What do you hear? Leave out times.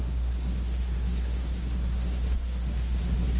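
Steady low electrical hum with hiss from an old videotape soundtrack, with no other sound, growing slowly louder.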